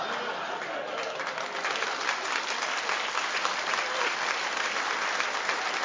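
Theatre audience clapping steadily in response to a comedian's punchline.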